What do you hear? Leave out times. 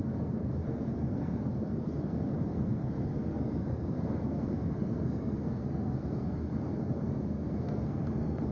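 Steady cabin noise inside an Embraer ERJ-145XR regional jet on approach: a constant rumble of airflow and the rear-mounted turbofan engines with a low hum running through it.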